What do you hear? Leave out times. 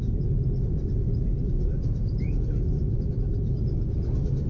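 Cabin noise inside an Airbus A330 during taxi: a steady low rumble from its Rolls-Royce Trent 700 engines at taxi power and the rolling airframe, with a steady hum over it.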